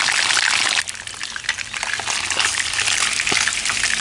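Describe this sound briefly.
Whole frogs deep-frying in hot oil in a pan over a wood fire.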